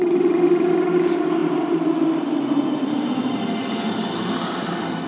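A hall full of male singers doing a lip trill (lip bubble) in unison, a buzzing drone that starts on a held F and slides slowly down in pitch toward the octave below.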